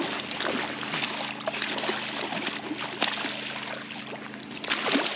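Water splashing and trickling, with many small crackling splashes over a steady low hum; it grows louder about four and a half seconds in.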